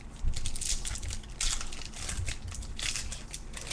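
Crinkling and tearing of a foil baseball card pack wrapper being handled, in irregular rustles, loudest about one and a half seconds in and again near three seconds.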